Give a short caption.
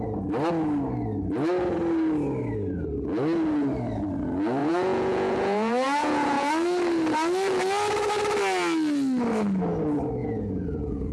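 Honda CB400 motorcycle engine with an Akrapovič aftermarket exhaust being revved in quick blips.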